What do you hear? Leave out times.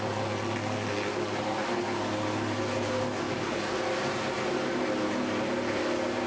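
Handheld pulse-jet thermal fogging machine running and blowing out thick fog, with a steady, loud buzzing drone that holds one pitch throughout.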